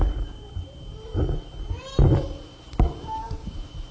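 A few short, meow-like cries, the second louder and rising in pitch, between two sharp knocks, one at the start and one about three seconds in.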